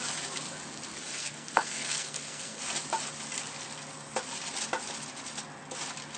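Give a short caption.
Wooden spatula scraping and pushing crisp-fried sweet shrimp heads across aluminium foil out of a hot pan onto a plate. Foil rustles and the hot pan crackles and sizzles.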